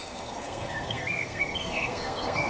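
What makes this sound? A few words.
frying food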